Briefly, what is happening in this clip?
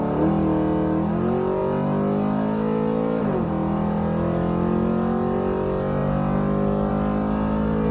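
Car engine under full acceleration on a drag-strip pass, heard from inside the cabin.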